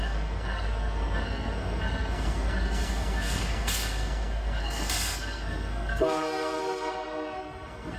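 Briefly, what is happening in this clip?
Canadian Pacific freight train rolling past under a steady rumble.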